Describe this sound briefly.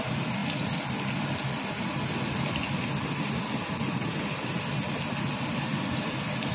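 Chopped onion and garlic sizzling in oil in a frying pan, a steady hiss.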